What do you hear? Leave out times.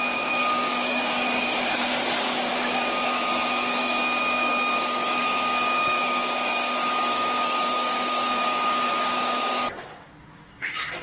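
A hand-held hair dryer running with a steady whine while a small dog barks at it in short sharp bursts.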